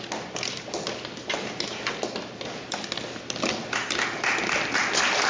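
Boots of a file of marching men tapping and thudding on a hard floor in irregular footfalls. Applause begins to build about four seconds in.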